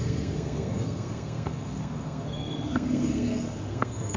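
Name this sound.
vehicle engine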